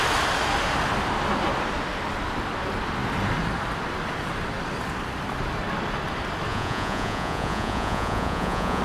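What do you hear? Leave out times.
Cars passing on a wet road, their tyres hissing on the wet asphalt.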